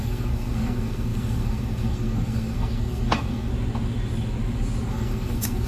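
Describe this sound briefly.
Room tone.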